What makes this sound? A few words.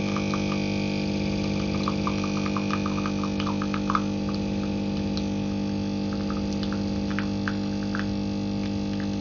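coffee machine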